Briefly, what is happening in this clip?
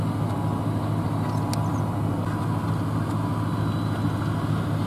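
A vehicle engine idling with a steady low hum that holds at one pitch, heard from inside a car's cabin.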